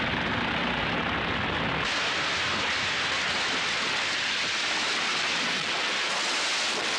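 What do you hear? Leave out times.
A felled rainforest tree crashing down through the canopy, with a long, loud rushing noise of branches and leaves coming down.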